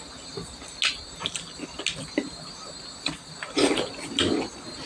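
Fingers gathering and pressing cooked rice on a steel plate: scattered sharp taps and clicks of fingertips and nails on the steel, with a louder bout of scraping and squishing about four seconds in.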